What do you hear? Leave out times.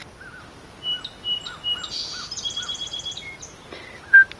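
A person whistling a tune of short clear notes in duet with a wild bird: two whistled phrases, each ending in a run of notes sliding downward.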